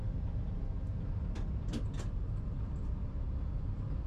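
Steady low rumble of a moving vehicle heard from inside, with a few short clicks or knocks about one and a half seconds in and again near the end.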